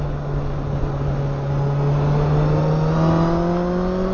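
Honda CB1000R's 998 cc inline-four engine pulling under acceleration, its pitch climbing steadily up the rev range, over wind noise.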